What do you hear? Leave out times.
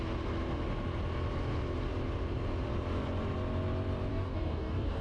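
Yamaha Tracer 7's 689 cc parallel-twin engine through a GPR exhaust, running under way, its revs rising and falling gently.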